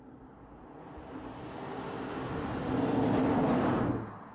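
Audi RS3's 2.5-litre turbocharged five-cylinder engine as the car approaches and passes close by. Its note grows steadily louder to a peak about four seconds in, then falls away quickly as it goes past.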